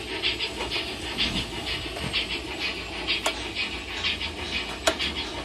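Model railway turntable's drive mechanism running as the bridge rotates, a rhythmic raspy whirr pulsing about two or three times a second, with a few sharp clicks along the way.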